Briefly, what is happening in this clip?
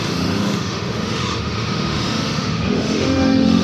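An engine running steadily, its pitch wavering slightly.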